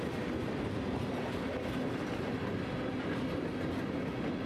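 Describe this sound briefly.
Freight train of covered hoppers and tank cars rolling steadily past at speed, its wheels running over the rails in a continuous rumble.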